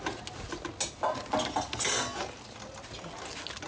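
Wooden spoon working thick cornmeal cou-cou in a stainless steel pot, stirred hard to keep it from going lumpy: a few scattered knocks and scrapes against the pot in the first half, then quieter stirring.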